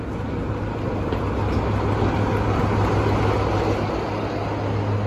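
Diesel locomotive passing slowly at close range, its engine running with a steady low drone, growing louder as the locomotive draws level about halfway through and easing slightly as the coaches follow.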